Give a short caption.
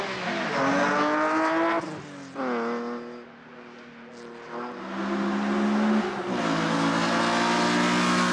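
BMW E30 HRT 3.0-litre hillclimb race car engine revving hard. The pitch climbs and falls back several times, in the pattern of upshifts under full acceleration.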